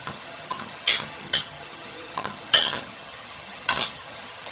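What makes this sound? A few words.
spatula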